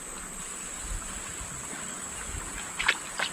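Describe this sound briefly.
Water lapping quietly around a kayak hull.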